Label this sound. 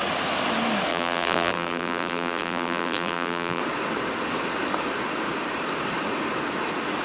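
river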